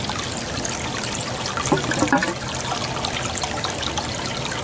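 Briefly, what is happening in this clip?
Water trickling into a plastic drum of an aquaponics system as it fills.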